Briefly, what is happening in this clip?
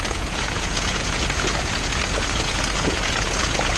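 Light rain pattering: a soft, steady hiss dotted with many small, scattered drop ticks.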